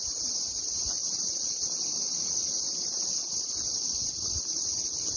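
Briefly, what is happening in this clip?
Steady, high-pitched insect chorus, the unbroken drone of cicadas or crickets in summer woodland.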